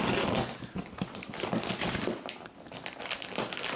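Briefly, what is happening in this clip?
Cardboard shipping box being cut open: a blade slicing through packing tape, with the tape and cardboard flaps crackling and scraping in irregular bursts.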